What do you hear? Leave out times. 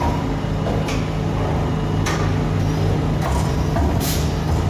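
Horizon HT-30 three-knife book trimmer running: a steady motor hum with irregular sharp clunks and knocks from the machine cycling.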